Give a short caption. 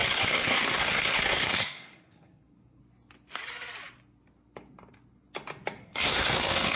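Cordless impact wrench hammering left-hand-threaded lug nuts loose on a truck wheel. It goes in five loud bursts.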